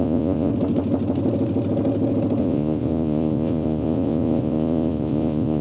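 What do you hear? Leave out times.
An engine running steadily, its drone holding one pitch and level throughout.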